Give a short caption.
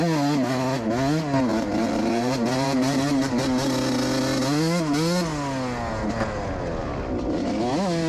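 Suzuki RM 125 two-stroke single-cylinder motocross bike engine revving hard. Its pitch climbs and drops again and again as the throttle is opened and closed.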